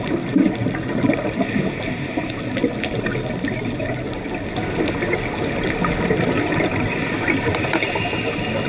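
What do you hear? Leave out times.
Muffled underwater noise of water and scuba bubbles, heard through an action camera's housing during a dive.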